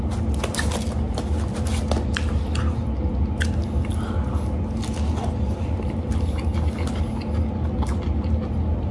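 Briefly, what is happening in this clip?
Close-miked chewing and biting into a cheeseburger, with many short wet mouth clicks, over a steady low hum.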